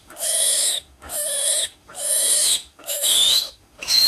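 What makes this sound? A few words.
pig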